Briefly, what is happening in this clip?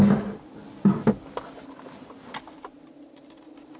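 Handling noises inside a car.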